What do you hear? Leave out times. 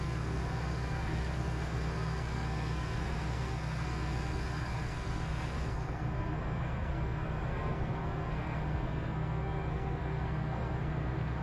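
Tractor engine running steadily, heard from inside the closed cab.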